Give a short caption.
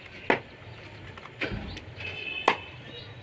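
Machete chopping chicken meat and bone on a wooden log chopping block.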